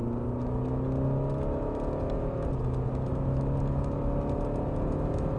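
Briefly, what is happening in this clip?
Alfa Romeo Giulia Veloce Q4's 2.2 four-cylinder turbodiesel heard from inside the cabin under hard driving. The engine note rises in pitch several times and drops back over a steady low rumble.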